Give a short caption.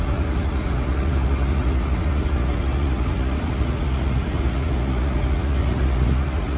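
Steady low rumble of idling diesel semi-trucks.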